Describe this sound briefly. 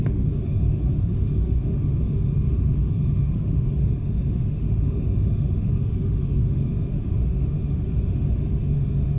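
Cabin noise of a twin-turboprop airliner: steady engine and propeller drone on final approach.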